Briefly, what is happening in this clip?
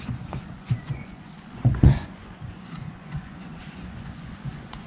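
Light clicks and taps of metal carburettor parts being handled and worked by hand.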